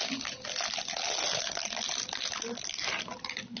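Plastic trading-card pack wrapper crinkling in the hands, a dense run of crackles that thins out near the end.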